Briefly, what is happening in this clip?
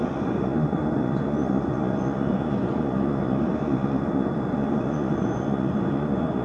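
A steady, even rumble of background noise with no distinct events.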